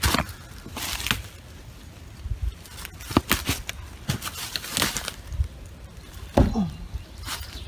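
Homemade knife being abuse-tested in a fallen log: boots crunching in dry leaves, the blade knocked into the wood, stood on and worked free. There are several sharp knocks and scrapes, the loudest about two-thirds of the way through.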